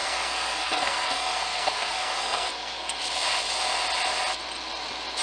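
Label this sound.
belt sander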